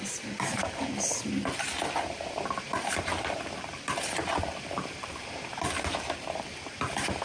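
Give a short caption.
A metal spoon stirring and mixing seasoned potatoes, scraping and clinking against the dish many times at an irregular pace, over a faint steady hiss.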